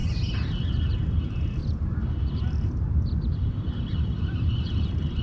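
Birds calling faintly in the distance over a steady low rumble.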